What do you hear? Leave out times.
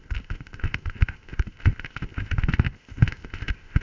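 Mountain bike running fast down a rough dirt forest trail: continuous rattling and clattering of the bike over roots and stones, with tyre noise on the dirt and wind rumble on a helmet-mounted microphone.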